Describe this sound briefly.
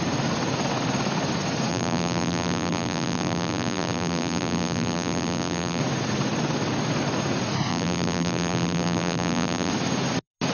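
Aircraft turbine engines running on an airfield.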